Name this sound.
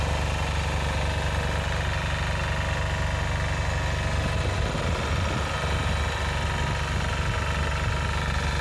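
diesel engine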